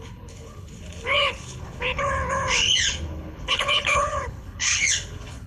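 Rose-ringed parakeet calling: a string of about five short calls, some clear and arching in pitch, others harsh squawks.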